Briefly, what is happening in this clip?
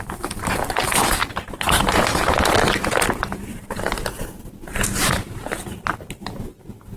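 Praying mantis chewing through the shell of a live Dubia roach.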